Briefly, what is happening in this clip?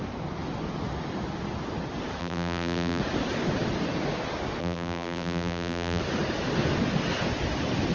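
Ocean surf breaking on a sandy beach and washing up the shore in a continuous rushing wash.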